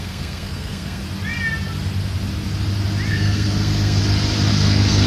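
Two short, high animal calls about a second and a half apart, over a low engine hum that grows steadily louder.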